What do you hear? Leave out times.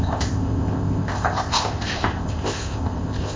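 Scattered light clicks, clinks and scrapes of tools and metal parts being handled on an aluminium sliding door frame.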